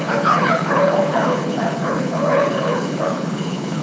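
Pack of beagles baying as they run a rabbit's track, several voices overlapping in a continuous chorus of howling cries.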